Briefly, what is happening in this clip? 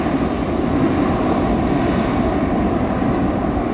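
Boeing 747-400F freighter's four jet engines at takeoff power as it lifts off and climbs past: a loud, steady rush with a high whine that slides slowly down in pitch as the aircraft goes by.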